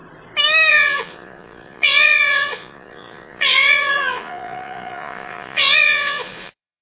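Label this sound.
cat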